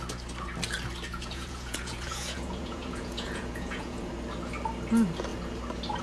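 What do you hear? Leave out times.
Close-up wet chewing of a spicy mango, cucumber, tomato and salmon salad, with a few scattered sharp clicks of a metal spoon against a ceramic bowl. A steady low hum runs underneath.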